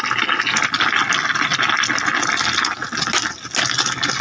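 Pot of water boiling with a steady bubbling hiss. Two sharp clinks of a metal spoon come about three and a half seconds in.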